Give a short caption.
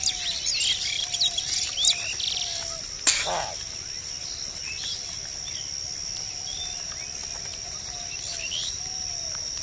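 Rural field ambience.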